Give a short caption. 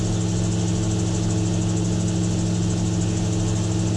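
Gyrocopter's engine and propeller running steadily in level flight, a constant drone under an even rush of air.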